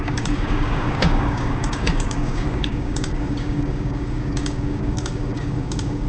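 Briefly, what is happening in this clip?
Sparse, irregular clicks of a computer keyboard, over a steady low hum.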